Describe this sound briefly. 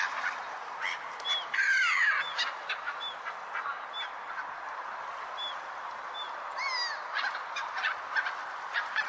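Seagulls calling: a flock gives many short squawking calls over a steady background hiss.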